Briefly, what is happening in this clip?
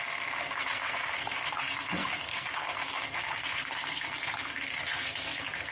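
Breaded oysters deep-frying in oil at about 170 °C in a cast-iron pot: a steady, dense crackling sizzle.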